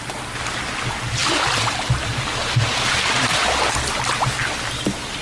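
Small waves washing onto a pebble beach: a steady hiss that swells twice, about two seconds apart.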